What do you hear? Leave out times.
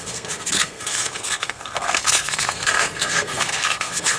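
Origami paper rustling and crackling as fingers fold it and press creases, with irregular small crinkles and scrapes.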